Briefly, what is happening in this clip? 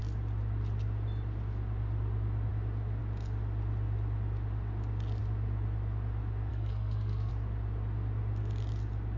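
Zinc-plated steel washers, lock washers and nuts clinking and jingling as they are picked from loose piles on a concrete floor and fitted onto bolts through a steel shop-press frame.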